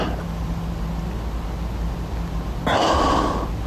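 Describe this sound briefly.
A person's heavy breaths.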